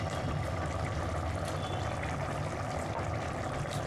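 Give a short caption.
Tomato-onion gravy sizzling steadily in a steel pot as raw chicken pieces go into it.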